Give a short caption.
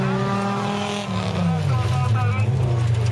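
Folkrace cars' engines running hard on a dirt track, their pitch rising and falling as the drivers accelerate and lift through the corners.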